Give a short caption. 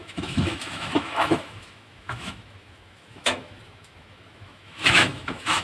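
Scattered knocks, clicks and rustles of a person coming in through a wooden door and moving about inside a small log hut.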